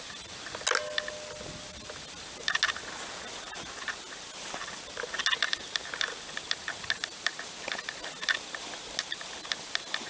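One sharp clink with a brief ring about half a second in, then scattered light ticks and taps, more frequent in the second half: camp gear and tent canvas being handled.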